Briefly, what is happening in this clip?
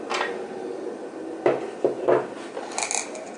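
Irregular sharp metallic clicks and clinks of small steel ball bearings being picked out of an NRG steering-wheel quick-release hub and set down on a wooden desk.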